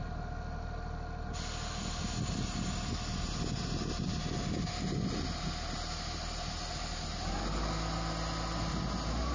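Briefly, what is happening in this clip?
Komatsu D85EX crawler dozer's six-cylinder diesel engine running.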